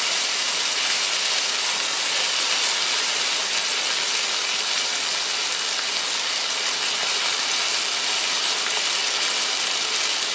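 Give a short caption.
T-bone steak frying in a hot cast-iron skillet: a steady sizzling hiss.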